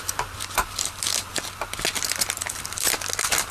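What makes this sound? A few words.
plastic packaging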